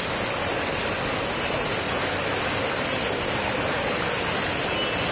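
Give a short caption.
Steady rushing noise of water on a flooded street.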